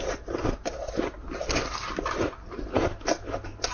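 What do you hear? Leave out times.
Close-miked crunching and chewing of frozen purple flavoured shaved ice: many quick, irregular crunches as the packed ice is bitten off the block and chewed.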